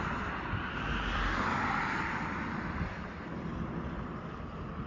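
Steady rush of a passing vehicle that swells about one and a half seconds in and fades after about three seconds.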